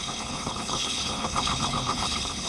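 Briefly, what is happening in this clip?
Sport-fishing boat under way.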